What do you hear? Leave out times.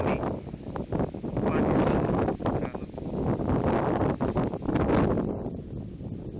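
Wind buffeting a phone's microphone.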